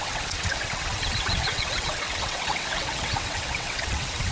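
River water running past the moored boat and over the gravel bank: a soft steady rush with a low rumble underneath.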